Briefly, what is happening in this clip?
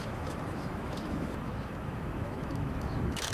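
Outdoor open-air ambience: a steady low rumble with faint distant voices.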